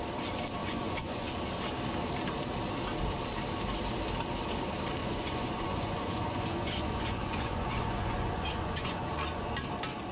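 Stir-fry sizzling in a wok over a gas burner, stirred and tossed with a metal ladle that scrapes and clinks against the pan at scattered moments over the steady frying.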